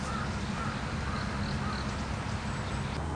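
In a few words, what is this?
bird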